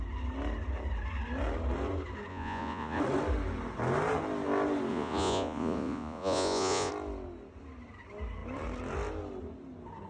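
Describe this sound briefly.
A car doing burnouts and donuts, its engine revving up and down over and over while the tyres squeal and skid on the asphalt.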